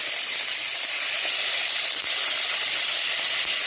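Seasoned oxtail pieces sizzling steadily as they sear in a little hot oil in a pot on medium-high heat, with a few faint pops.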